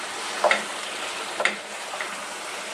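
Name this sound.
frying pan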